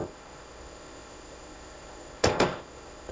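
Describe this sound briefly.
Hard pieces of glue-hardened napkin and paper-towel stock, stiff like plastic or wood, being handled on a countertop.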